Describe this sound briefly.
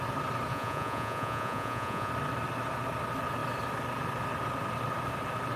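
Steady hum of a small motor with a constant whine, from the airbrush painting setup.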